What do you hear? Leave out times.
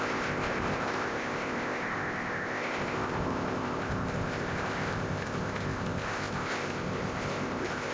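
Loud, steady rush of wind on the microphone while travelling along a road in a moving vehicle, with road noise mixed in.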